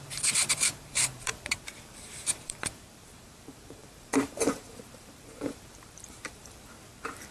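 Hands handling a plastic tarantula enclosure: a scatter of sharp plastic clicks and short rattles from the lid and its fittings, the sharpest snaps about a second and a half and nearly three seconds in.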